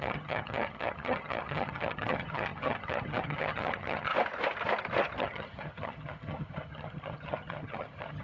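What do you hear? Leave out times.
Bull-powered gear toka (chaff cutter) chopping green fodder.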